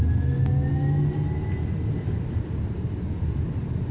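Heard inside the car of a Metro Transit light rail tram under way: a steady low rumble from the running gear, with the electric traction motors whining in rising tones for about the first two seconds as the tram picks up speed.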